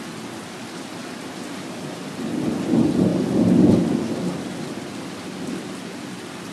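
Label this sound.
thunder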